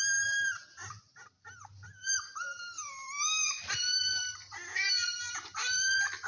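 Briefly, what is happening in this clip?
Several young puppies whining and crying: high-pitched calls that overlap and slide up and down.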